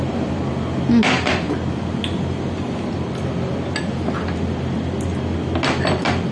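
Ceramic tableware clinking: a mug set down on the table with a sharp double clack about a second in, then three quick clinks from the ceramic sauce bowl about five and a half seconds in.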